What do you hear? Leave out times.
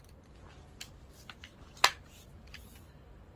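Ulanzi Hummingbird quick-release mount and phone clamp being handled and fitted together: scattered small clicks of metal and plastic parts.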